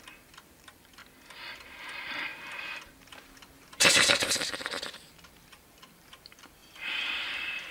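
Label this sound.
alarm clock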